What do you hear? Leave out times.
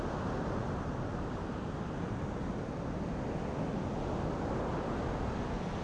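Ocean surf washing onto a sandy beach, a steady rush of breaking waves mixed with wind buffeting the microphone.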